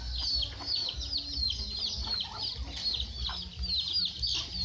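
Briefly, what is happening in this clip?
Chicks peeping without pause in quick, high-pitched, falling chirps, with hens clucking now and then among a farmyard flock of chickens and Muscovy ducks.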